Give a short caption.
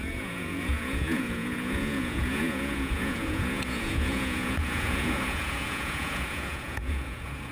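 Motocross bike's engine heard from a camera on the bike, revving hard and dropping back again and again as it races along the track, with wind buffeting the microphone.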